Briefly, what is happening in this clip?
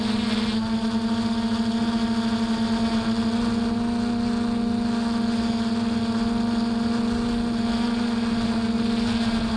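DJI F450 Flamewheel quadcopter's electric motors and propellers whining steadily in flight, heard from the camera mounted on the aircraft, with a few small shifts in pitch as the throttle changes.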